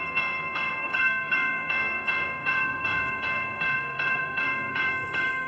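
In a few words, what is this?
crossing bell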